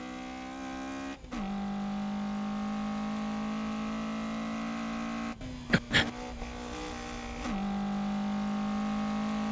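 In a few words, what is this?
car engine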